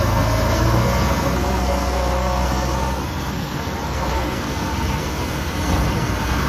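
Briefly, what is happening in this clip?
Ashok Leyland tipper truck's diesel engine running as the mud-laden truck drives off.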